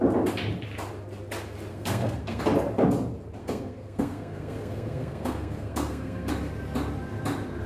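A run of sharp, irregular clicks and taps, about two or three a second, with a faint room echo.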